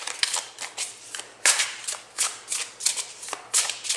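A tarot deck being shuffled overhand by hand: packets of cards slid off and dropped back onto the deck, a string of short swishes about three a second.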